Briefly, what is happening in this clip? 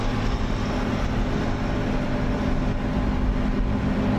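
A convoy of New Holland combine harvesters driving past one after another at close range, their diesel engines running steadily. The engine tone changes as each machine goes by.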